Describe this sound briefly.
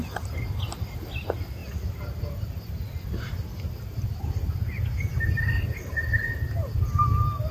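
Scattered short bird chirps and brief whistled calls over a low steady rumble.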